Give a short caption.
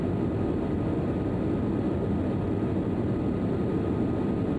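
Steady roar of a Boeing 737-300's engines and rushing airflow heard inside the cabin on final approach with the flaps down.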